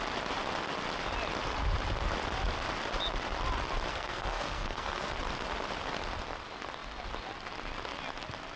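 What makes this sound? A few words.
rain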